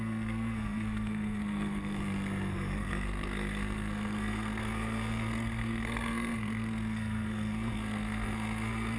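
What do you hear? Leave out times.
Moto3 race motorcycle engine held at high revs, heard from its onboard camera over a steady rush of air noise.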